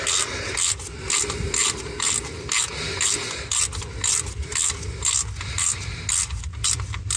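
Hand ratchet clicking about twice a second as it is worked back and forth, turning a screw extractor; the clicking stops near the end.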